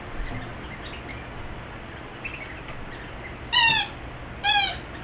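French Bulldog puppy whining twice, two short high-pitched cries about a second apart, each dipping slightly in pitch, with a few faint clicks in between. He is fussing to be let out of the pen.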